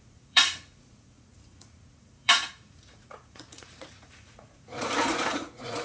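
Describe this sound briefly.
Sailrite straight-stitch sewing machine stitching binding down onto a bag in short stop-start runs, with a few sharp clicks between them.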